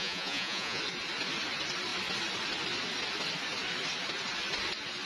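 Heavy rain pouring down in a steady, dense hiss.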